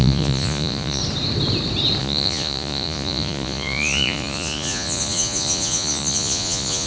Soundscapes > Nature
A gentle rain and thunderstorm in a backyard of a rural town in Panama. Lots of various birds as well.